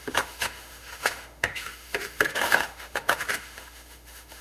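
A handheld magnet stirred and dragged through dry paydirt in a metal tin, checking it for magnetic black sand: irregular scraping and clicking of grit against the tin.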